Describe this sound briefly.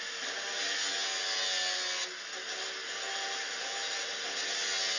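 Angle grinder with a cut-off disc cutting through a metal bar. The motor's pitch wavers and dips as the disc bites.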